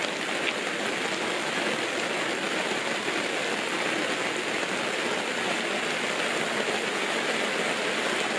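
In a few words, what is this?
rain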